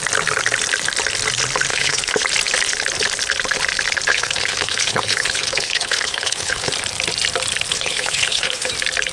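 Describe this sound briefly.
Meat sizzling as it cooks, a dense steady sizzle full of small crackling pops.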